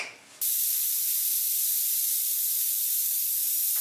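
Stovetop pressure cooker letting out steam in a loud, steady hiss that starts suddenly about half a second in.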